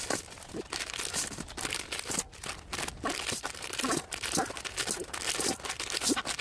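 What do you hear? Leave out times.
Plastic instant-noodle packets crinkling and tearing as they are ripped open and emptied into a steel bowl, a dense run of rustles and clicks.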